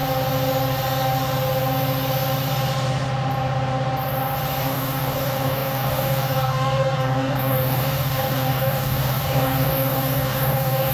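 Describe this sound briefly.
Pair of Indiana Railroad SD9043MAC diesel-electric locomotives, with EMD 16-710 two-stroke V16 engines, working at the head of an approaching loaded coke train: a steady low engine rumble growing slowly louder, with steady higher tones held above it.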